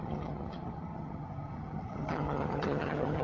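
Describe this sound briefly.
Caterpillar E120B excavator's diesel engine running steadily.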